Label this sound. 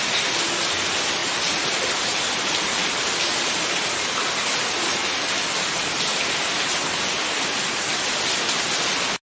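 rain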